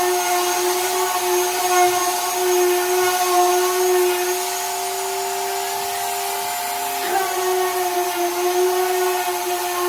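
Random orbital sander with 220-grit paper running on a primed cabinet, its dust port hooked to a running shop vac: a steady motor whine over the hiss of sanding. The whine shifts slightly in pitch about seven seconds in. This is the primer coat being sanded smooth between coats.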